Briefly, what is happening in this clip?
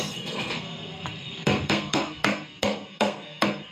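Metal hand tool repeatedly stabbing the cracked glass screen of an Oppo A5s phone, sharp knocks on the glass. A few spaced blows come first.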